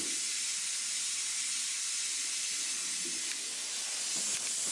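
A steady, even hiss with no rhythm, with a few faint clicks in the second half.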